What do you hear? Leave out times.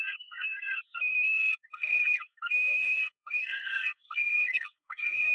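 Young peregrine falcon giving loud, repeated begging calls for food.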